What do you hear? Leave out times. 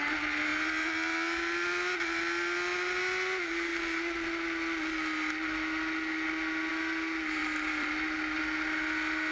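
Sport motorcycle engine and exhaust running steadily at cruising speed.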